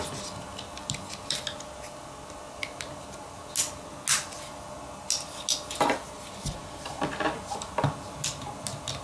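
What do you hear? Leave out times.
Plastic K'nex rods, connectors and gears clicking and snapping together as they are handled and fitted by hand. Irregular sharp clicks.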